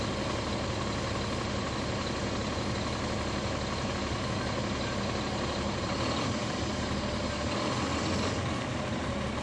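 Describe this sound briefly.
Bus interior near the rear-mounted Caterpillar C13 ACERT diesel engine of a NABI 40-SFW transit bus, running steadily.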